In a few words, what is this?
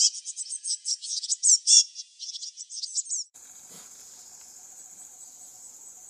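insects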